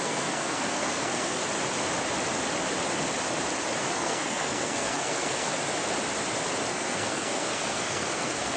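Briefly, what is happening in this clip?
Whitewater of an artificial slalom channel rushing and churning, a steady loud roar of water with no break.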